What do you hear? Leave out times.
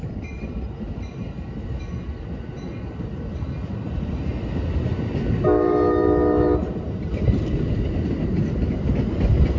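Diesel locomotive air horn sounding four blasts as a train approaches.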